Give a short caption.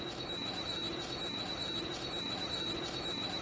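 Mechanical bell alarm clock ringing continuously with a fast, rattling clang.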